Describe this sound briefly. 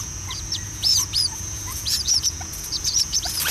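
White-breasted waterhen chicks peeping.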